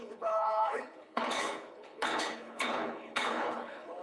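Kagura hand cymbals clashing about five times in the second half, each strike ringing on, after a brief held note about half a second in.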